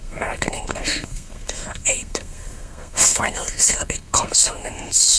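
A person whispering English speech with no voiced pitch, with several sharp hissing sibilants in the second half.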